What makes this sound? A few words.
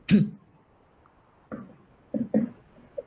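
cough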